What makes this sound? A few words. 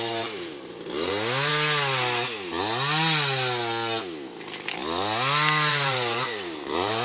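chainsaw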